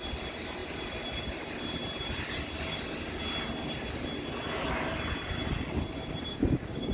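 Aircraft engine noise: a steady rumble and hiss with a faint high whine, growing slightly louder toward the end.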